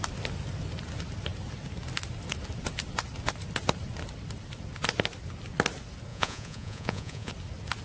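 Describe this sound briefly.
Wood fire burning in a fireplace, crackling with many sharp pops at irregular intervals over a steady low rush.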